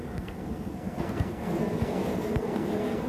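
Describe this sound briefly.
Keisei 3500 series electric commuter train running.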